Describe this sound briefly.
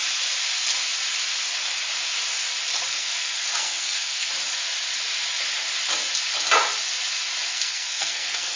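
Crab legs sizzling steadily in melted butter and seasoning in a large skillet, with the clicks and scrapes of metal tongs turning them against the pan.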